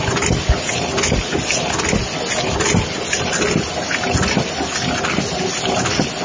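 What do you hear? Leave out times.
Heidelberg GTO 52 offset printing press running steadily.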